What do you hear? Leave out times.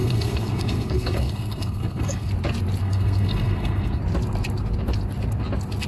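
Tomato paste frying with chopped tomato and onion in olive oil in a stainless steel pot, a quiet steady sizzle and crackle as a silicone spatula stirs it and scrapes the bottom, the paste being cooked until its aroma comes out.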